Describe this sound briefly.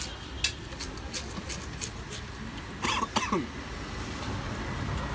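Steady hum of street traffic with motorbikes passing.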